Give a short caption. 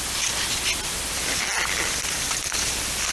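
Hands rummaging in a nylon backpack and handling gear: scattered rustles and small clicks.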